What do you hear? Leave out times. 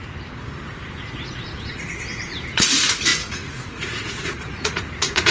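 A single shot from an Umarex Ruger 10/22 CO2-powered .177 air rifle.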